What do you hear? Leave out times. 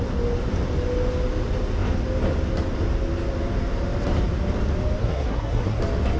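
Electric train running on the rails.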